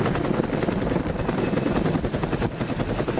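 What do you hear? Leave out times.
Helicopter hovering low overhead, its rotor chopping steadily.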